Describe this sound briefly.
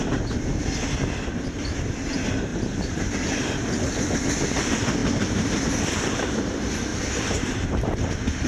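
Double-stack container freight train passing close by at speed. Its well cars run with a steady rumble and a rapid clicking of wheels on the track.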